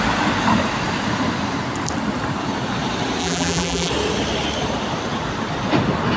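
Steady hum of distant road traffic, with one short sharp click about one and a half seconds in.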